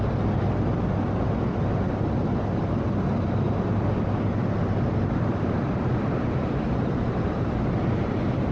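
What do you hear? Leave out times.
Aichi Loop Railway 2000 series electric multiple unit standing at the platform with its doors open, its on-board equipment giving a steady hum and rush.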